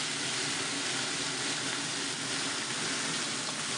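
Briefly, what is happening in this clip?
Marinated meat sizzling loudly and steadily as it fries in a smoking-hot wok.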